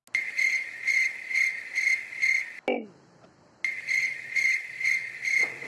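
Cricket chirping at night: a steady high trill that swells about twice a second. It breaks off about two and a half seconds in with a short falling sweep, then resumes about a second later.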